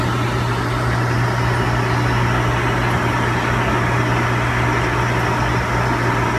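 Steady low electrical hum with an even hiss underneath, unchanging throughout.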